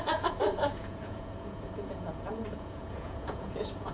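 A woman laughing in a quick run of short bursts during the first second, then only low room noise.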